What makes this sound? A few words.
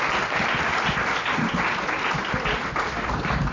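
applause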